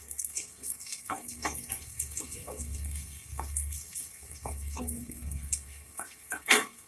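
Curry leaves and turmeric crackling and sizzling in hot oil in a steel kadai while a spatula stirs them, with a sharp knock near the end.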